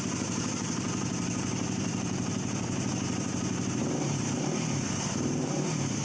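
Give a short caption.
Yamaha WR250X's 250 cc single-cylinder four-stroke engine running through a Dubach Racing NS-4 slip-on exhaust.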